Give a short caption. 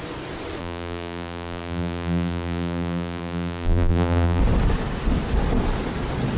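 Steady rain falling.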